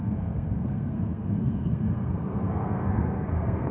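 Steady, low rumble of a distant jet airliner's engines.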